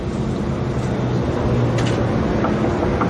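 A steady low droning hum that grows slightly louder, with a few short knocks in the second half.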